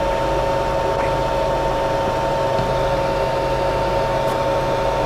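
Steady machine hum and whir with a constant high whine, a running fan, with a light click just after the start.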